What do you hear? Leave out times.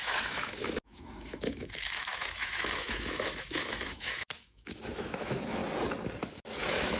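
Chalk, reformed chalk blocks and school chalk sticks, being crushed and crumbled by hand: a dry, gritty crunching that swells and fades in bursts and breaks off abruptly several times.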